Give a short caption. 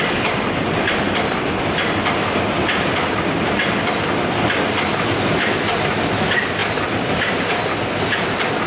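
Gearbox-driven paper cup forming machine running at production speed: a steady mechanical clatter with a regular, repeating click as the mould turret indexes.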